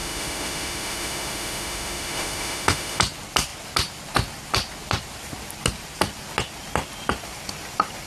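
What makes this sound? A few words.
wood knocking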